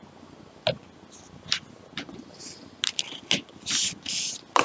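Small sharp clicks and taps of nail-stamping tools handled on a metal stamping plate, the loudest about three and a half seconds in, with two short scraping sounds just after it.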